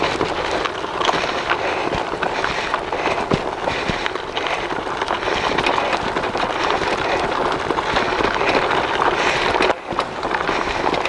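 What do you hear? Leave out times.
Mountain bike riding over a loose gravel and dirt track: a continuous rattle of tyres crunching on stones and the bike clattering over the bumps.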